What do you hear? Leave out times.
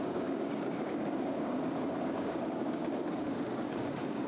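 10.25-inch gauge miniature railway train running along its track, a steady rumble of carriage wheels on the rails.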